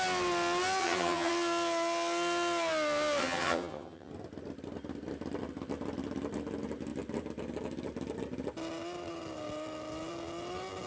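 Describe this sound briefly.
Drag-racing superbike's engine running, blipped a few times.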